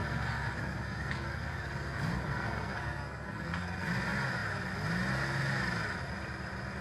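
Jeep Wrangler's engine revving up and falling back in several short pushes as it crawls up a rock ledge, over a steady hiss.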